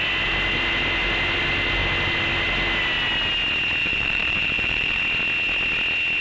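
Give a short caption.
Whine of a Lama coaxial RC helicopter's electric motors and rotors, picked up by its onboard camera microphone and sent over a wireless audio link, with wind noise throughout.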